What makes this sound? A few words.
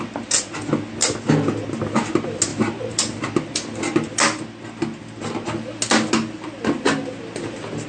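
metal tin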